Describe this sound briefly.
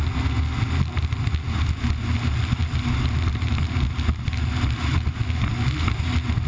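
Kawasaki Ultra 300X jet ski's supercharged four-cylinder engine running at speed on the water.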